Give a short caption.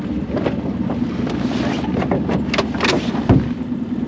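Small fishing boat's outboard motor running steadily underway, with wind on the microphone and scattered taps and knocks.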